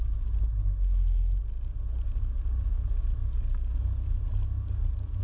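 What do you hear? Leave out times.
Off-road vehicle riding a wooded dirt trail, heard from a mounted camera: a steady, heavy low rumble of engine and ride vibration.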